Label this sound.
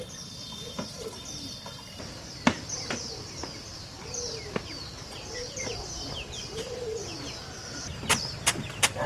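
knife chopping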